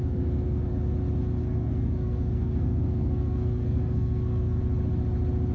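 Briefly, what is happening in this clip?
Tow truck engine running steadily at raised revs, with a steady whine over the drone.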